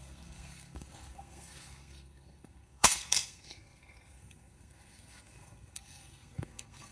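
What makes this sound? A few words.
air rifle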